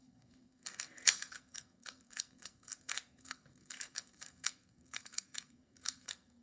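A 3x3 speed cube being turned by hand, a quick irregular run of sharp plastic clicks, several a second, in bursts as the cube is scrambled.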